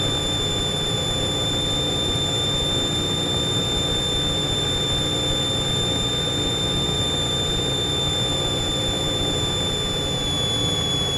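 Steady high-pitched electrical whine in a Cessna 172's recorded radio and intercom audio, one constant tone with a faint hiss beneath, its pitch dropping slightly near the end.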